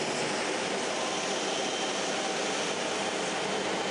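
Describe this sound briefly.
Sebo Airbelt C3 Power bagged cylinder vacuum cleaner running steadily as its floor nozzle is pushed back and forth over carpet: a loud, even rush of air with a faint high whine.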